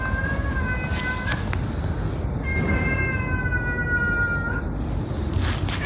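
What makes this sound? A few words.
cat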